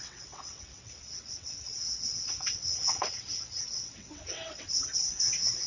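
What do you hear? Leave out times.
Insects chirring steadily in a high, continuous chorus.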